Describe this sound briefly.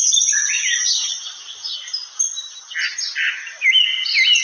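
Many small birds chirping and twittering in a dense, overlapping chorus of quick high calls.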